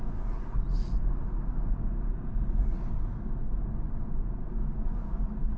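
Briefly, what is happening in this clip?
Cabin sound of a BMW 220i (G42) cruising at steady speed: its B48 2.0-litre turbocharged four-cylinder engine running at light load under a steady low rumble of tyre and road noise.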